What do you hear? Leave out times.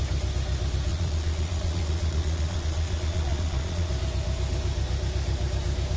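Heavy diesel engine of earthmoving machinery running steadily.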